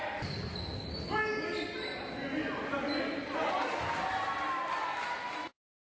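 Basketball bouncing on a hardwood gym floor amid voices of players and spectators. The sound cuts off abruptly near the end.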